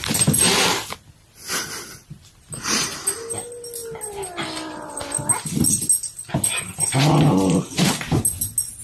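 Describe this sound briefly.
Dog whining in two long, drawn-out notes that slide down in pitch.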